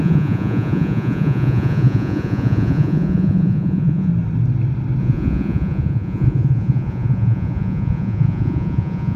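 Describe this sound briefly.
Diesel engines of heavy mining machines, a large haul truck and a crawler bulldozer, running continuously. The engine note rises and falls several times as they work.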